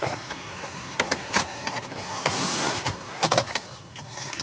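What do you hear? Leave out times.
Car interior sounds: a run of irregular clicks and knocks over a low, steady engine hum.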